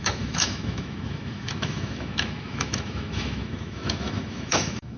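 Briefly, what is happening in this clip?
Plastic parts of a Canon iR2202 copier's drum unit clicking and knocking as its blue handle is gripped and pulled: a scattering of sharp, irregular clicks.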